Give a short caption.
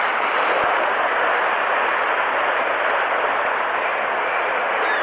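Steady rush of sea surf breaking and washing over shore rocks.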